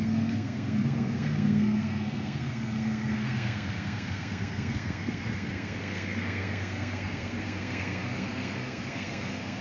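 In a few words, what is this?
engine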